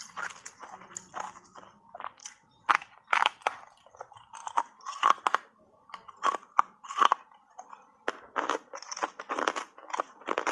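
Hard ice coated in matcha powder being bitten and chewed: a run of sharp, irregular cracks and crunches, several a second at times, with short lulls between bites.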